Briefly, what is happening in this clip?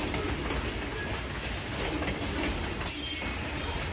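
Freight cars rolling past on steel rails: a steady heavy rumble with clicking from the wheels over rail joints.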